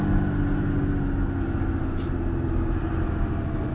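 Mercedes-Benz Citaro Facelift city bus engine heard from inside the bus. The engine note sinks slowly over the first couple of seconds, then runs under a steady road and body rumble, and the note firms up again near the end.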